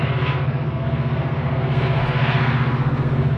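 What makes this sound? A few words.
diesel locomotive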